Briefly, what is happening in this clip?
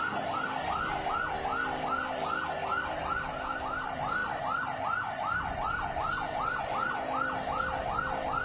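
Emergency vehicle siren in a fast yelp.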